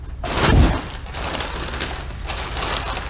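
Packing paper and plastic wrap rustling and crinkling as parts are pulled out of a cardboard shipping box, with one dull thump about half a second in.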